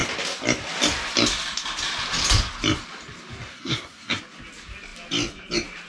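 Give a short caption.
A micro pig grunting and oinking in quick runs, with sharp knocks and rustling as it moves about its wire playpen. The grunting is the pig's excitement while its food is being prepared.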